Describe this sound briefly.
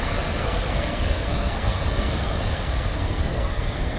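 Steady rush of surf breaking and washing up the beach, with a low rumble of wind buffeting the microphone.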